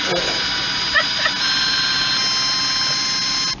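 Cordless drill running steadily, spinning a spool to wind fishing line onto it: a high motor whine that shifts pitch slightly a couple of times, with a short squeak about a second in. It stops abruptly just before the end.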